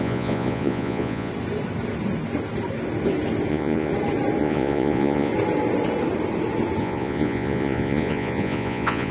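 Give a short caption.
Tokyu 8500 series electric commuter train running past as it pulls out of the station: a steady rumble of wheels on rail.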